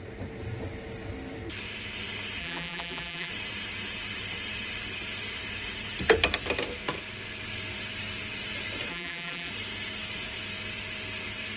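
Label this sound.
3D printer fan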